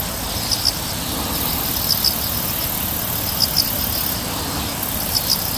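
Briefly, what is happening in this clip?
Insects chirping in grassland.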